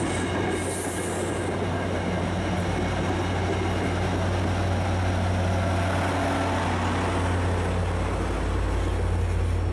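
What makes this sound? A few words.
commuter train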